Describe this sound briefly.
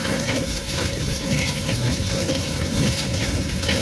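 Kitchen faucet spray head running steadily, water splashing over hands and a frog into a stainless steel sink.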